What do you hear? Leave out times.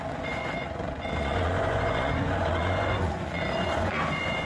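Maximal FD30T forklift's diesel engine running as it drives over gravel.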